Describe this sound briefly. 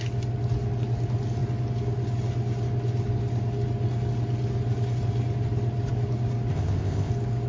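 Loud steady machine hum, unchanging throughout.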